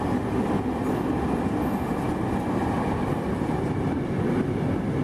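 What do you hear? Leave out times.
Freight train wagons rolling past close by on the rails.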